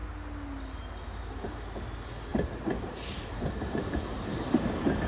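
Tatra tram running on the track: a steady low rumble, then from about two and a half seconds in its wheels clatter over the rails in quick, irregular knocks that grow louder, with a faint high whine above.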